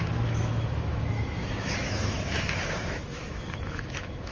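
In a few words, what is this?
masking tape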